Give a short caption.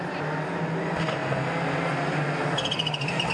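Rally car engines at full throttle on a stage, pitch rising and dropping again and again through gear changes and lifts for the corners, with several cars passing in turn.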